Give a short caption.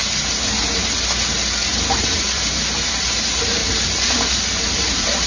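Steaks sizzling steadily as they fry in a pan.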